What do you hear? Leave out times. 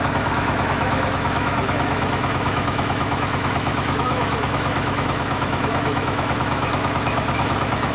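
The engine of a wooden passenger boat running steadily while the boat is underway.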